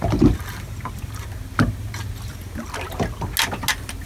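Small fishing boat at sea: a faint low steady hum, a couple of soft knocks, and a few sharp clicks near the end as the angler works the jigging rod.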